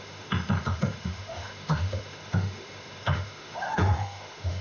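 Computer keyboard keys clicking in slow, irregular single keystrokes as text is typed and a typo is backspaced and retyped.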